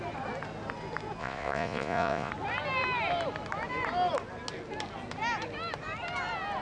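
Several voices shouting and calling out over one another from the sideline of a soccer game, louder from about one and a half seconds in, with a few sharp ticks scattered through.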